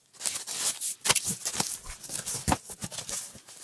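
A cardboard shipping box being opened by hand: packing tape pulled from the seam, the flaps rustled open, and packing foam and a paper sleeve handled, with irregular scrapes and a few sharp knocks.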